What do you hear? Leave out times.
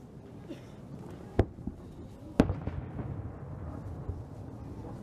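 Aerial firework shells bursting.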